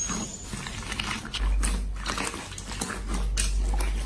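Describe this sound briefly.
Hands squeezing and kneading clear green slime worked into fluffy white slime: wet squelching with many small crackling pops, over a low rumble.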